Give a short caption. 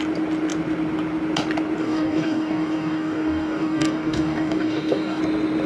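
Spatula stirring a thick, sticky white-glue and detergent mixture in a glass bowl as it sets into slime, with soft wet stirring and a few sharp clicks of the spatula against the glass.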